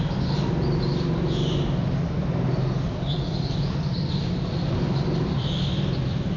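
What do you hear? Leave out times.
Indoor racing kart at race pace, heard from onboard.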